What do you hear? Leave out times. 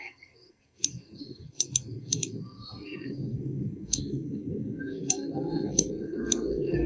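Computer mouse clicking: a string of short, sharp clicks as the text-height spinner arrows are stepped down.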